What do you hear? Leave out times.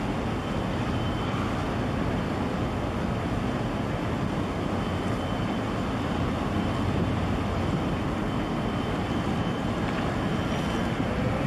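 Steady low engine rumble mixed with wind and water noise as a large container ship slides past on its way out of port.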